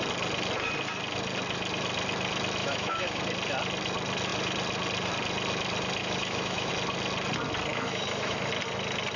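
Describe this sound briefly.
UME15 mini excavator's engine running steadily while its hydraulics work the boom and a homemade forklift-tine attachment, the engine note shifting a few times as the hydraulics take load.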